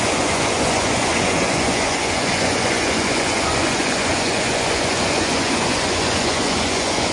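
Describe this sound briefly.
Water of a small forest stream rushing over rocks and little cascades.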